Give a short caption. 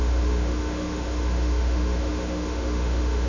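Steady electrical mains hum with a buzzy stack of overtones and a faint hiss, swelling and fading slightly.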